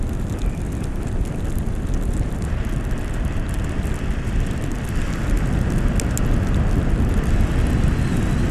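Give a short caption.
Wind rushing over an action camera's microphone as a tandem paraglider flies: a loud, steady low rumble of airflow.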